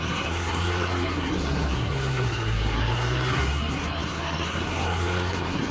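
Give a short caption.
Looped recording of an engine running.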